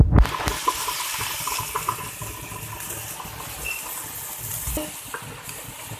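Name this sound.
boiling water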